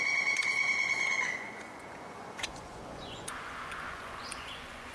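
A high, steady animal call with a slight fast pulse that stops about one and a half seconds in, followed by only faint small clicks.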